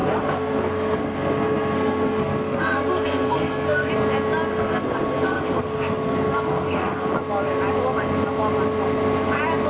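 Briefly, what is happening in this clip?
Engine of a DUKW amphibious tour vehicle running steadily while afloat, a constant drone, with people's voices faintly in the background.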